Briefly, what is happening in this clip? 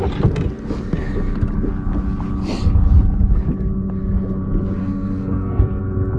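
A bass boat's motor hums steadily, a low tone with a higher whine above it, over wind noise, with a few small knocks from handling on the deck.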